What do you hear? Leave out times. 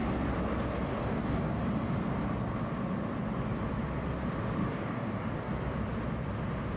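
A Class 43 HST (InterCity 125) passing at slow speed into a station: the diesel power cars run steadily over continuous wheel-on-rail noise.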